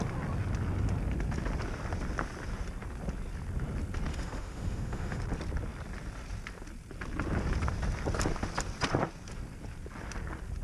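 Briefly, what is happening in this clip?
Mountain bike riding fast down a dirt forest trail: wind rumbling on the camera microphone, tyres running over dirt and roots, and sharp knocks and rattles from the bike over bumps.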